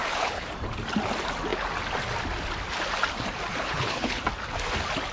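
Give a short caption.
Water sloshing and splashing with scattered brief splashes, over a steady rumble of wind on the microphone.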